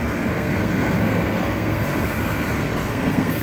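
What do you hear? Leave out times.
Freight cars of a CSX manifest train rolling past at a grade crossing, a steady rumble and clatter of steel wheels on the rails.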